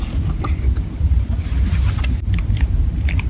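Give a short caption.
Closed-mouth chewing of fried food.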